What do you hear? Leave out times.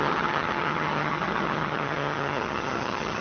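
Road traffic.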